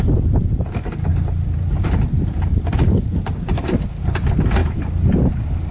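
Narrowboat engine running with a steady low hum, while the ratchet of a lock paddle gear clicks irregularly as it is wound with a windlass, the clicks thickest in the middle.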